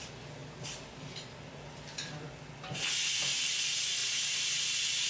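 Kitchen tap turned on and water running steadily into a steel sink, a loud even hiss starting suddenly about two and a half seconds in, after a few light clicks and rustles of a plastic bag being handled.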